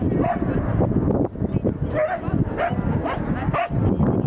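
A dog barking over and over, about two or three short barks a second.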